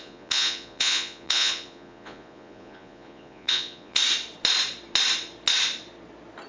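Steel hammer striking the flywheel of a pressed-together motorcycle crankshaft, with clear metallic ringing: four blows about half a second apart, a pause, then five more. The blows knock the flywheels into line to straighten the crankshaft.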